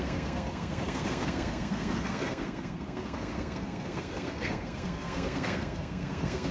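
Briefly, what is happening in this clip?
Diesel freight locomotive's air horn sounding a chord in three blasts: long, short, long.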